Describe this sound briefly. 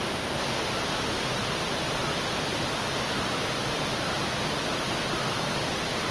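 Waterfall pouring down a rock face: a steady, unbroken rush of falling water with a bright hiss.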